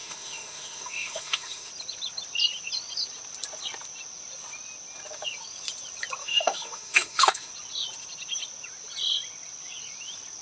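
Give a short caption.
Small birds chirping and twittering over a steady high-pitched hum, with a few sharp clicks or knocks from the lift net and water.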